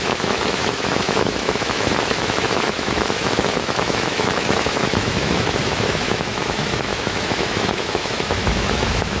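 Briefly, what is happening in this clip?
Heavy rain falling steadily on a bamboo shelter, a dense even hiss of countless drops.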